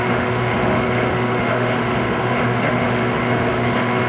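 Steady electrical hum over a faint hiss from a 1931 Philco Model 50 tube radio chassis being powered up slowly on reduced line voltage, its tube filaments just starting to glow.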